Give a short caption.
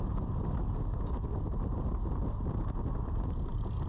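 Motorcycle riding at highway speed from the rider's seat.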